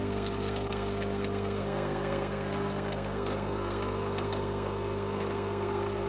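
Capsule espresso machine's pump running steadily, a loud buzzing hum with faint crackles of air and water spitting from the spout, as it pushes the last water out of its emptied circuit to winterize it.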